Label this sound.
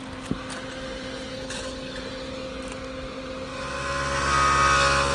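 air compressor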